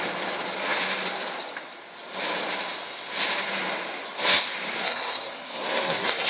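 Rock-crawler buggy's engine revving in repeated surges as it crawls down over boulders, with one sharp knock about two-thirds of the way through.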